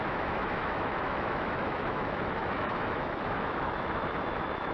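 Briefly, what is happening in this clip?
Wind rushing over the onboard microphone of a flying RC F4U Corsair.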